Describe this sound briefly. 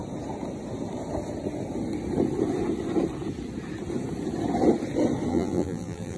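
Snowboard sliding down a groomed slope: a continuous scraping rush of the board on the snow that swells and fades with the turns, with wind buffeting the microphone.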